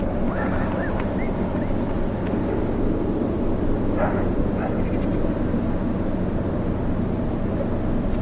Szczęsne, Pole-tory - Village turned to suburb
Crickets, dog barking, some ordinary suburb noises from distance.